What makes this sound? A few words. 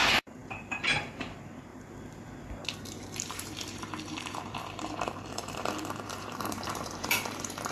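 boiling tea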